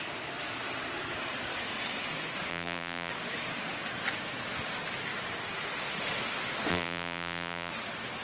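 Steady wash of sea waves breaking on a sandy beach, with one short sharp noise about six and a half seconds in.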